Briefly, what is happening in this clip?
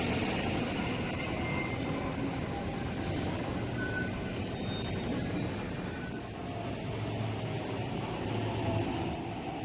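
MTR East Rail Line nine-car electric train pulling into a station.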